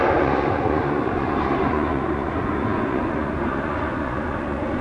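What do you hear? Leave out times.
Twin-engine jet airliner climbing out just after takeoff, its engines at takeoff power.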